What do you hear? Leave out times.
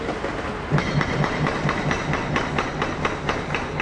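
Hammer striking steel: one knock.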